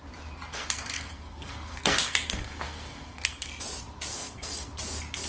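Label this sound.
spray can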